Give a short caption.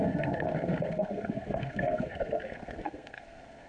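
Muffled underwater sound of a swimming pool picked up through an action-camera housing.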